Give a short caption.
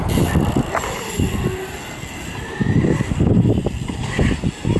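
BMX bike tyres rolling over skatepark concrete in uneven rumbles.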